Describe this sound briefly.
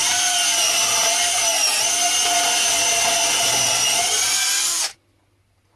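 Parkside cordless drill running in about five separate bursts into a wooden board, a whining motor with its pitch sagging under load and dropping away as the trigger is released, with short quiet gaps between runs.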